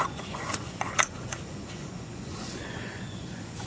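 A few light, sharp metal clicks in the first second and a half as the anti-backfire fuel solenoid is turned loose by hand from the bottom of a Walbro carburetor's float bowl.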